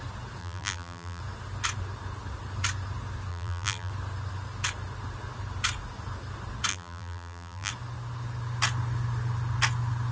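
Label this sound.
clock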